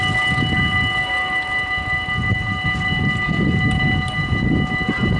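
Dutch level crossing warning bells ringing steadily, with a low, uneven rumble underneath. The ringing marks the warning phase while the half-barriers lower ahead of an approaching train.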